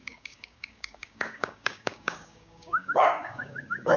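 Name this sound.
puppy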